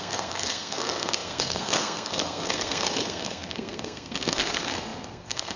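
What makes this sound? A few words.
snack packet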